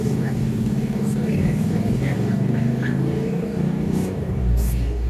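A motorcycle engine running close by, with a steady low drone. A deeper rumble comes in about four and a half seconds in.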